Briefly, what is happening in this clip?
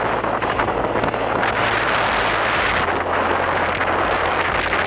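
Steady rush of wind and tyre noise from a bicycle ridden at speed on asphalt, heard through a head-mounted Google Glass microphone.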